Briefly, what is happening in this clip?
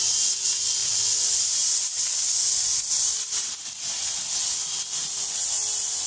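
Homemade motor-driven grass cutter running steadily with a high whir, its pitch wavering slightly under load.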